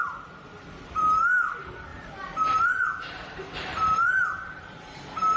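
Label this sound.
whistle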